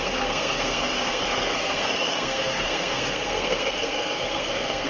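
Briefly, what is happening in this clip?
Electric hand mixer running steadily, its beaters whipping cream in a metal bowl.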